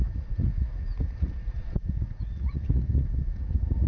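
Wind buffeting the camcorder microphone: a low, irregular rumble with a sharp knock about two seconds in and a few faint high chirps.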